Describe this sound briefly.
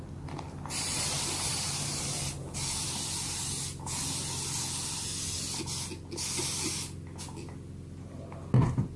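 A hairbrush drawn through a damp section of human-hair wig.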